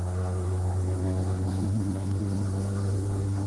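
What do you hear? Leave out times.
Turboprop engine and propeller of a DHC-6 Twin Otter floatplane at takeoff power, heard from inside the cabin: a loud, steady drone with a strong low hum.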